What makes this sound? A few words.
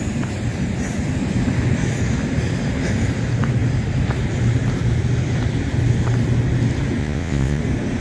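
background rumble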